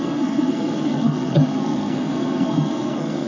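Steady low hum and room noise, with one short sharp click about two-thirds of a second before the middle.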